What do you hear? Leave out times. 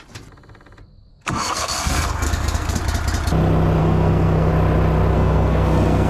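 A jon boat's small gas-engine motor running under way.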